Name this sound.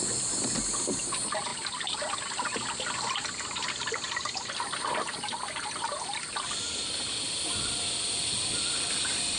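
water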